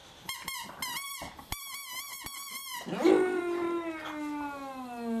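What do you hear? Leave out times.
A boxer dog "singing": a run of short, high-pitched wavering whines.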